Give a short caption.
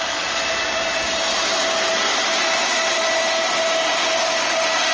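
Siemens Vectron electric locomotive and its passenger coaches rolling past over a railway bridge.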